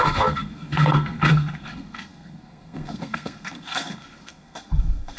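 Small plastic doll parts and accessories clicking and tapping as they are handled and fitted. The clicks are busy for the first couple of seconds, then thin out to a few light ticks.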